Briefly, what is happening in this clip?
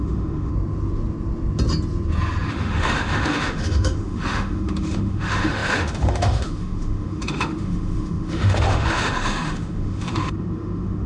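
Kitchenware being handled.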